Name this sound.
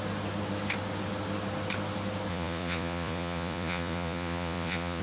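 clock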